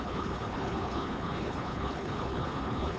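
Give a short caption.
Vehicle engine idling steadily, a constant hum with no changes.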